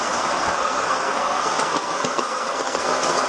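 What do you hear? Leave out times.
Miniature ride-on train running along its track.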